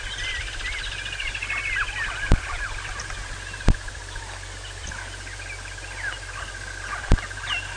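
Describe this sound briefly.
Outdoor bush ambience at a waterhole: several birds chirping and calling over a steady high-pitched drone, with scattered sharp clicks and a constant low hum.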